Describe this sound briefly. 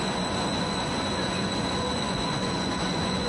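Electric rack-railway train of the Rigi railway passing close by.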